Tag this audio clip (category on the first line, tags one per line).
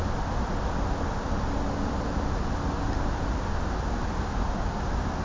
Soundscapes > Nature
alice-holt-forest
meadow
natural-soundscape
raspberry-pi